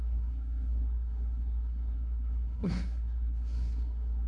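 Steady low hum of room noise. About three seconds in, a person gives one short vocal exclamation that falls in pitch, followed by a faint breathy exhale.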